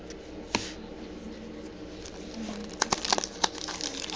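Foil trading-card pack wrapper being torn open and crinkled by hand, a rapid crackling that starts about three seconds in, after a single card click about a second in.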